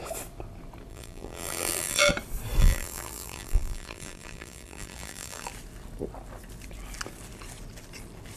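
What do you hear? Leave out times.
Close-miked eating of mie goreng instant noodles: strands slurped in off a fork and chewed, in several noisy bursts. A few sharp clicks come between them.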